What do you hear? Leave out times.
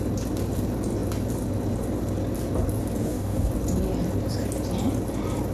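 A flour-coated fish piece frying in hot mustard oil in a pan: a steady sizzle with scattered small pops.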